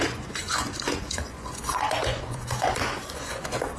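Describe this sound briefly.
A chunk of hard ice bitten and chewed.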